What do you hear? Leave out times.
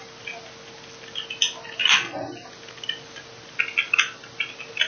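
Typing on a computer keyboard: irregular key clicks as an email address and a password are entered.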